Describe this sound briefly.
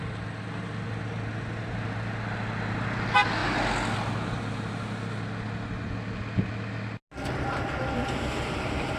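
A truck's engine running steadily.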